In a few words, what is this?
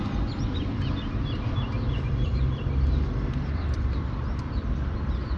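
climbing gear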